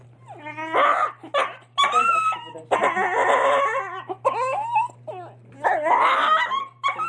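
Poodle–shih tzu mother dog whining and crying in a run of rising and falling yelps while straining in labour to deliver a puppy. The cries start about half a second in.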